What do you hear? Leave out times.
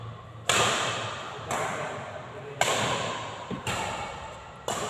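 Badminton rackets striking a shuttlecock in a rally.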